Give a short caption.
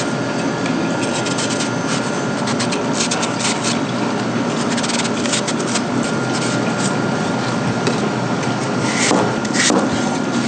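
Kitchen work sounds: a steady rushing noise.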